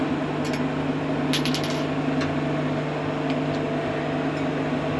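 Cold forging hydraulic press running with a steady hum, and light metallic clinks of small steel workpieces being handled at the die, a quick cluster of them about one and a half seconds in.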